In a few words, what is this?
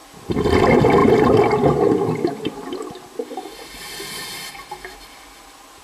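water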